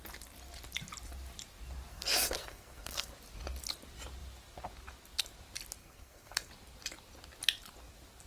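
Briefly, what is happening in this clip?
A person chewing mouthfuls of rice and fish curry eaten by hand.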